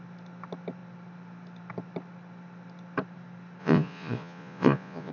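Scattered sharp clicks and taps of a computer mouse and keyboard, about a dozen, with the loudest a little after three and a half and four and a half seconds in, over a steady low electrical hum.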